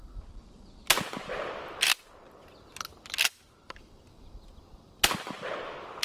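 Two shots from a Springfield 67F 20-gauge pump-action shotgun about four seconds apart, each ringing out briefly, and each followed about a second later by a sharp clack of the pump being worked.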